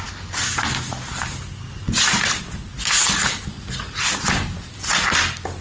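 A sheet of notebook paper and a pen being handled on a desk: a series of short, scratchy rustles, loudest about two and three seconds in.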